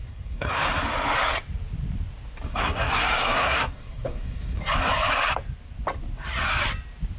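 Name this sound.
brushing sawdust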